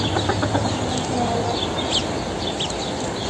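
Naked Neck chickens clucking faintly, with a few short high chirps.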